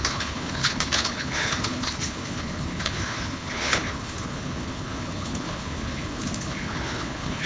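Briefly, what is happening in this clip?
Typing on a computer keyboard.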